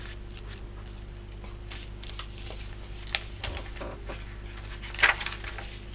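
Paper pages of a handmade journal being handled and turned: soft rustles and light clicks, with one louder rustle about four and a half seconds in.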